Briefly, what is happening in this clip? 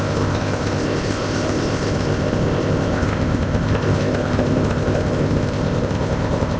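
160 cc rental go-kart engine running under throttle from the driver's seat, its pitch rising and falling as the kart speeds up and slows.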